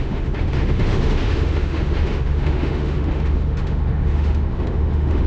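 Steady low rumble of a moving bus's engine and road noise, heard from inside the cabin.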